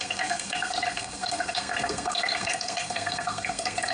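Filtered water trickling and dripping from the outlet of a Brita filter cartridge into the jug's reservoir below, a quick, irregular patter of small drips. The water comes out slowly through the cartridge's small outlet hole as the filter works through the water poured in above.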